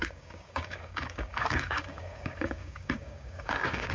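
Scattered light clicks and taps from handling a thin metal craft sheet while small pieces are worked out of it.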